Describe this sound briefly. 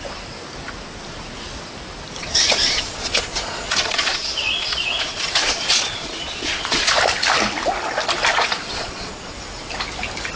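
Hands splashing and sloshing in shallow stream water in irregular bursts, rinsing freshly cleaned catfish. Birds chirp briefly now and then.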